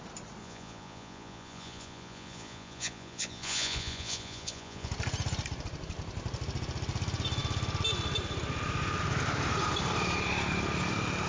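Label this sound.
vehicle engine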